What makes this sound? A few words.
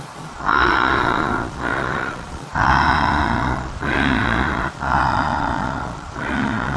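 breathing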